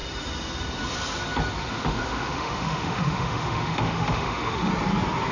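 Hiroshima Electric Railway Green Mover APEX low-floor articulated tram passing close by, running with a low rumble and its wheels giving several sharp clacks, two of them close together, as they cross rail joints.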